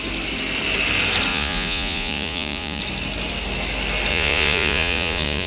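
Mehanotehnika HO T360 toy electric tram running on its track, its small electric motor and gears whirring steadily, with a few light clicks from the wheels later on.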